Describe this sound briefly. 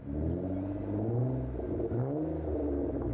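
Nissan Altima 3.5 coupe's 3.5-litre V6 through an aftermarket NISMO exhaust, free-revved while standing: a string of rev blips that climb and fall back.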